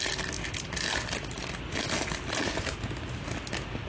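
Wrapper of a baseball trading-card pack being torn open and crinkled by hand, in about five short rustles, the loudest about two and a half seconds in.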